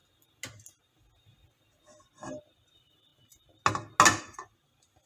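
A few knocks and clunks of kitchen handling, two loud ones close together about four seconds in, followed by a faint high hiss near the end.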